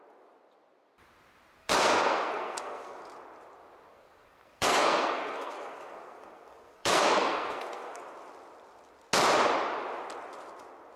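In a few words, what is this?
pistol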